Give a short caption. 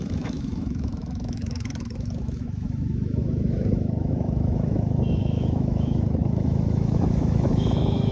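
Motorcycle engine running while riding, heard from the rider's own bike with wind and road noise on the microphone.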